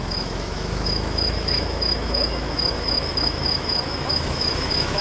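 A cricket chirping in a steady, even rhythm of about three high chirps a second, over a low steady rumble.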